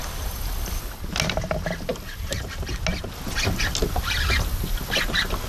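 Two sharp clicks, then irregular splashing and rustling as a bass hooked on a topwater frog fights in lily pads.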